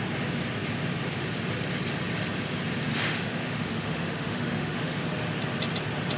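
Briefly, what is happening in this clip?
Steady mechanical rumble of a cementing pump truck with its air compressor engaged, blowing air through the treating iron to clear water from the line.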